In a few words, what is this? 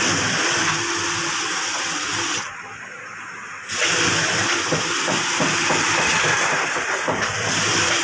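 sewing machine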